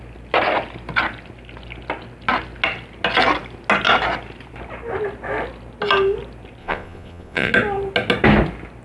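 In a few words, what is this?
stirring utensil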